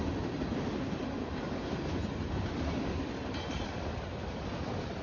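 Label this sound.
freight train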